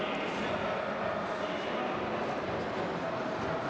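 Steady babble of many distant voices in a large hall, with no single voice standing out.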